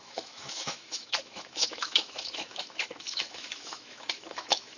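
A man chewing a mouthful of grilled pork belly: irregular clicking and smacking mouth sounds.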